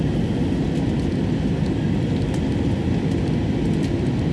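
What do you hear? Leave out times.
Steady cabin noise of an Airbus A320 airliner on approach, heard from inside the cabin: a deep, even rumble of engines and airflow with a faint steady hum.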